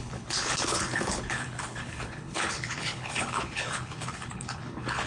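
Plastic shrink-wrap around a stack of small cardboard boxes of 5.56 ammunition being torn open and handled, with crinkling and scattered light clicks and knocks: several in the first second or so and a sharper one about two and a half seconds in.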